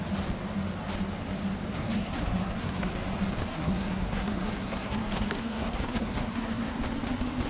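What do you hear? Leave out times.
Steady low hum and room noise with no speech, the hall held silent for meditation.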